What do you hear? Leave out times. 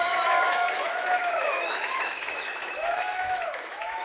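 Audience applauding and cheering, with scattered whoops and shouted voices over the clapping.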